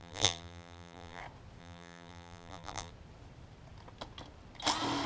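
Tools being handled: a sharp click about half a second in, then a few lighter clicks. Near the end a cordless drill-driver runs for about half a second, its pitch rising and falling, as it spins an 8 mm nut off the alternator's rear cover.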